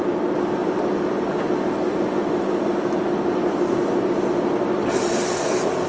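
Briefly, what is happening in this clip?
Semboku Rapid Railway 5000 series electric train running on elevated track, heard from inside the passenger car: a steady hum and rolling noise.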